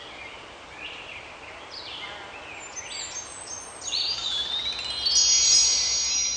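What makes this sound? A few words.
wind chime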